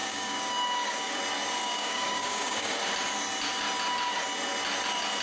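Circular table saw running steadily, its blade cutting through a block of wood.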